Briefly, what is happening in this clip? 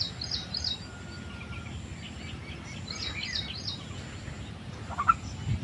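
Birds calling.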